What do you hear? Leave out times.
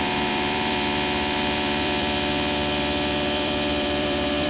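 Bridge-type CNC milling machine cutting metal with a long tool: a steady whine of several held tones over the hiss of the air-mist coolant spray.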